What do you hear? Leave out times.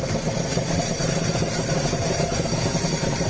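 Honda NSR250R two-stroke V-twin running through T2R expansion chambers and a full-carbon silencer, held at steady raised revs for a sound-level reading.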